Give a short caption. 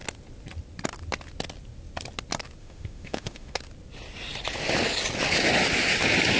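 Sparse, irregular faint ticks and crackles.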